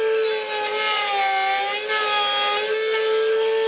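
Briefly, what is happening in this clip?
Table-mounted router spinning a half-inch bit with a steady high whine. Several times the pitch sags and a rough cutting noise rises as a softwood jaw is fed along the fence to rout a slot.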